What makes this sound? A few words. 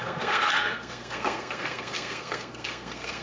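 cracker package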